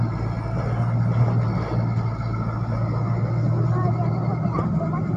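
Komatsu crawler excavator's diesel engine running steadily as the machine digs, a constant low hum.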